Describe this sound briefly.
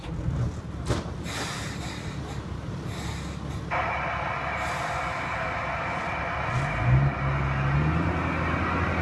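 Diesel engine of the Botchan Ressha, a diesel locomotive styled as a steam engine, runs steadily.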